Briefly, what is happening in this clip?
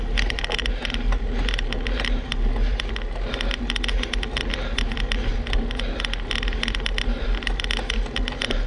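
Road bicycle ridden slowly on asphalt: steady tyre and wind noise with a dense rattling crackle and a low rumble.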